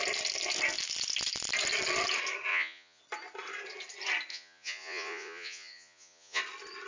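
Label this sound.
frying pan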